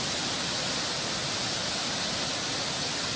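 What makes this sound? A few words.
floodwater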